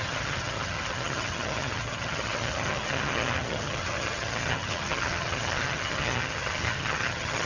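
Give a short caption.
Land Rover Defender's engine working at low speed off-road, its revs rising and falling over and over as it crawls through a rocky ditch.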